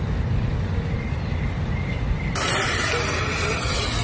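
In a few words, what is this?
firework fuse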